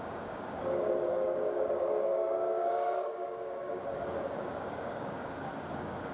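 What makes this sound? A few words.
steam whistle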